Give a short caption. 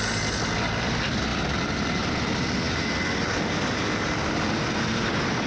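Rotax Max Evo 125cc single-cylinder two-stroke kart engine idling.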